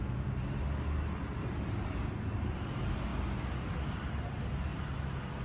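Steady city street traffic noise with the low, continuous rumble of idling paratransit minibus engines close by.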